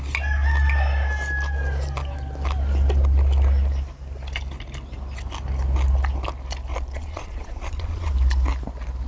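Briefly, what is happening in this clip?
People slurping and eating spicy instant ramen noodles.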